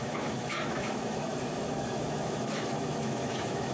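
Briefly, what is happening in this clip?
Coal forge fire with the electric blower forcing air through the firepot: a steady air-and-flame rush that slowly grows louder. A few sharp pops and clicks break through it.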